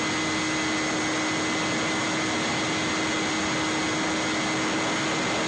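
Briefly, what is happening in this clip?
Electric motor and propeller of a Bixler 3 foam RC plane in flight, recorded by its onboard camera: a steady droning whine over a loud hiss of rushing air.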